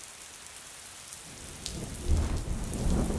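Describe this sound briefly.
Steady rain pattering on a window.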